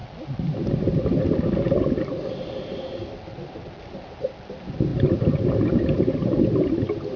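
Scuba regulator exhalation underwater: two long bursts of bubbling and gurgling a couple of seconds apart, the rhythm of a diver breathing out through the regulator.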